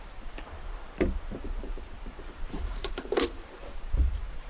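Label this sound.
cordless drill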